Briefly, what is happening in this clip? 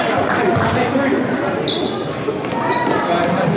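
Basketball game sounds in a gym: a ball bouncing on the court floor, short sneaker squeaks, and players and spectators shouting and talking throughout.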